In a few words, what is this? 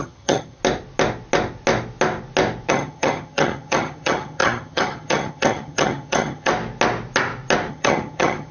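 hammer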